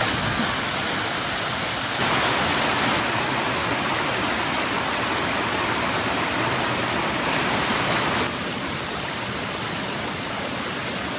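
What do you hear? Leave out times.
Rushing water from a waterfall and a stream cascading over rocks.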